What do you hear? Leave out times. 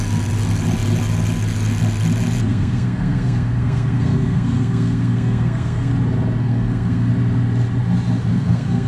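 Sportfishing boat's inboard engine running with a steady low hum as the boat moves through the sea.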